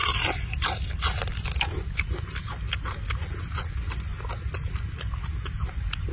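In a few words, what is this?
chewing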